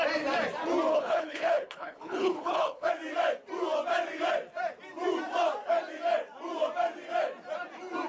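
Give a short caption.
A group of football players chanting and shouting together in rhythm in a celebration huddle.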